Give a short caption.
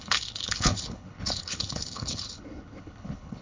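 A kitten scrabbling about inside a fabric shopping bag, the bag rustling and scratching in short irregular bursts.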